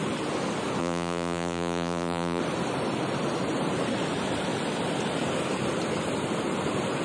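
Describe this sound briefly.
Steady rushing noise of flowing water, with a few faint clicks.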